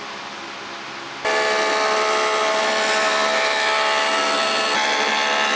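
Electric wood planer running unloaded, then about one and a half seconds in a board enters the cutter head and it jumps to a loud, steady cutting noise with a whine in it.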